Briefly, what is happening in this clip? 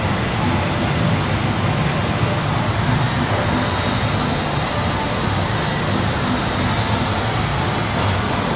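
Steady low machine rumble from a shaft-straightening rig.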